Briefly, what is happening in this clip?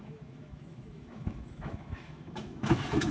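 Mountain coaster sled running down its steel rails, rattling with irregular sharp clacks and knocks.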